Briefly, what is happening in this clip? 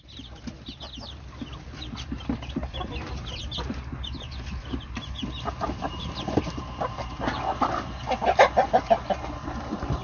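Native Korean hen clucking softly among her chicks, which keep up a scatter of high peeps as they feed.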